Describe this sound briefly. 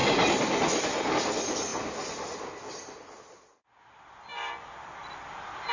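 Diesel passenger locomotives (an EMD E8A leading a BL-2) sounding a multi-chime air horn for a grade crossing.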